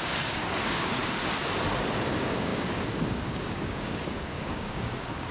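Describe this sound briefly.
Surf and rushing river water breaking over rocks below a suspension bridge, a steady roar that swells and eases in slow surges, with wind buffeting the microphone.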